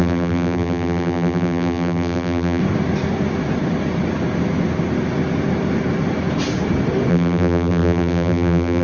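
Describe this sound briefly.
City bus heard from inside the passenger cabin while driving: engine and drivetrain running under road and tyre noise, with the pitch rising and falling as the bus accelerates and eases off.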